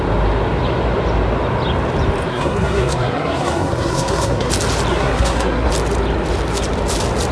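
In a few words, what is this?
ambient noise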